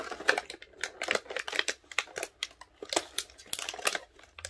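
Packaging crinkling and rustling as it is handled: a dense, irregular run of crackles and small clicks.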